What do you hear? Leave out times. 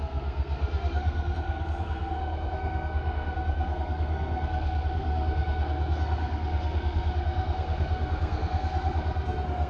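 Ex-Victorian Railways X class diesel-electric locomotive X54 running, its diesel engine giving a fast low throb under a steady whine.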